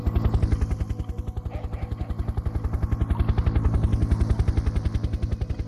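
A rapidly pulsing, chopping sound sample, about ten even pulses a second, played as a virtual source in an eight-loudspeaker Ambisonics room simulation. It swells and fades as the thrown sound bounces around the simulated space.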